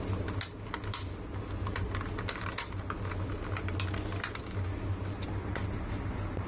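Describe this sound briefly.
Irregular light clicks and taps of hard plastic as a toy car's body shell is handled and pressed back onto its chassis, over a steady low hum.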